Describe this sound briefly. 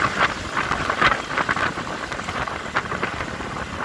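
Yamaha scooter under way on a paved road at about 30 to 45 km/h: engine running with tyre and road noise, and wind buffeting the microphone.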